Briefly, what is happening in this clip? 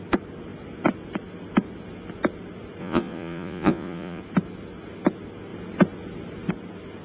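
A radio pulsar's signal from a radio telescope, played as sound.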